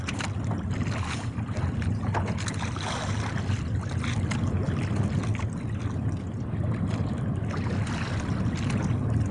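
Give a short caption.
Steady wind and sea noise on a small outrigger fishing boat, with scattered clicks and knocks as a handline is hauled in and fish are unhooked.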